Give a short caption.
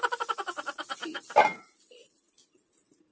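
Stainless steel pots and dishes clinking and clanking as they are washed and moved about at a kitchen sink.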